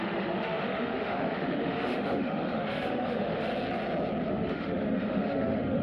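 Loud, steady jet noise from a McDonnell Douglas EF-18A Hornet's twin General Electric F404 turbofans as the fighter flies a display pass.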